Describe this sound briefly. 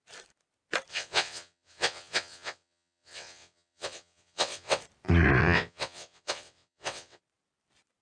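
Plastic wrap pulled from its box.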